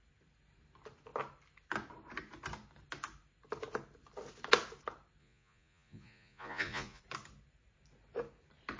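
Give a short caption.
Ink cartridges being handled and pressed into the print-head carriage of a Canon Pixma Pro 9500 Mark II: a run of irregular plastic clicks and taps as each cartridge seats.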